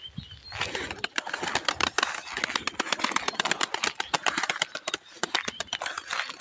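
Pigeons flying close by, their wings flapping in a rapid run of sharp beats from about a second in until near the end.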